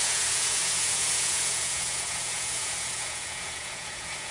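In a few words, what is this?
grain mill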